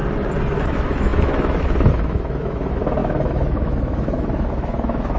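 Wind rumbling and buffeting on the microphone of a camera carried by a running runner, with the footsteps of a pack of runners on asphalt underneath.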